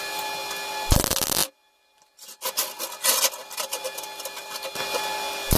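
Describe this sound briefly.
MIG welder laying short tack welds on steel.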